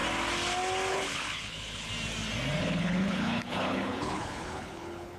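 2006 Ford Crown Victoria's 4.6-litre V8 revving hard under full acceleration. Its pitch climbs, drops once as the transmission shifts, then climbs again, and the sound changes abruptly about two-thirds of the way through. The engine pulls strongly and the transmission shifts smoothly.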